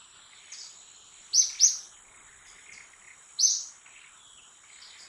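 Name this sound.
bird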